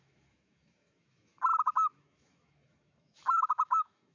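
Zebra dove cooing: two short phrases, each a quick run of four or five stuttering notes, about two seconds apart.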